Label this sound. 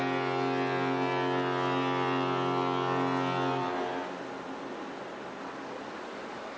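ship fog horn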